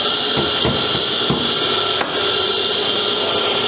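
Plastic packing sheet rustling as it is pulled off a soft-serve ice cream machine, with a few low knocks and one sharp click about two seconds in, over a steady mechanical hum.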